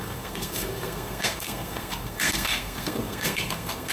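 Manfrotto 400 geared head being cranked to tilt a heavy 10x8 view camera forward: faint, irregular clicks and knocks from the head's knobs and the mounted camera, the loudest knock about two and a half seconds in.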